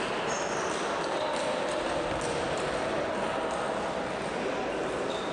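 Table tennis balls clicking off bats and tables in irregular sharp pings during rallies, over a steady background of voices and hall noise.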